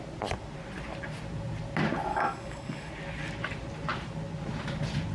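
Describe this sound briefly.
Dishes and a bowl being handled, clinking and knocking.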